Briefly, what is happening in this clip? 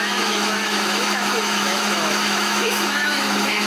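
High-powered countertop blender running at full speed, pureeing leafy greens with oat milk.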